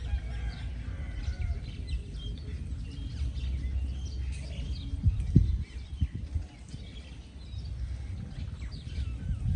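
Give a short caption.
Outdoor ambience of birds chirping and calling on and off over a low rumble.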